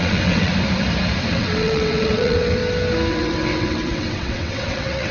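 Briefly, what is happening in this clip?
SJ Rc electric locomotive hauling an InterCity train of passenger coaches past a station platform, steel wheels rolling on the rails.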